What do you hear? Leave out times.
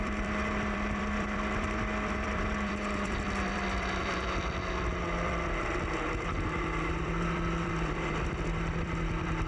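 Sport motorcycle engine running at steady revs under way, its pitch dropping and climbing again a few times as the throttle changes through the bends, over a constant rush of wind and road noise.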